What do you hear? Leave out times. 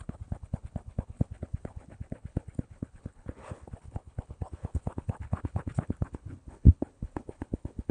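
Rapid blending strokes on a tablet touchscreen, picked up through the tablet.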